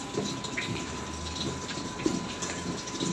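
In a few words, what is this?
washing machine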